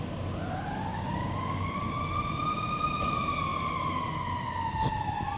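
Fire apparatus siren in a slow wail, its pitch rising over about two seconds and then falling slowly, with a low rumble under it that fades about one and a half seconds in.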